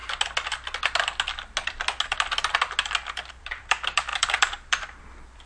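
Typing on a computer keyboard: a quick run of key clicks, stopping about four and a half seconds in.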